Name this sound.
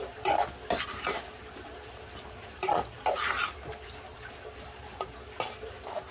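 spoon and pot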